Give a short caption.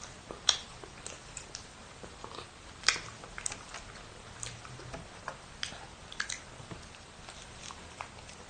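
A person chewing and biting grilled chicken, with irregular sharp wet mouth clicks and smacks.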